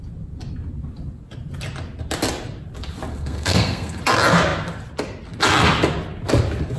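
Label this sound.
plastic bag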